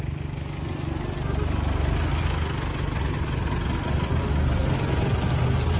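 A vehicle engine running steadily at idle, a low hum that grows slightly louder toward the end.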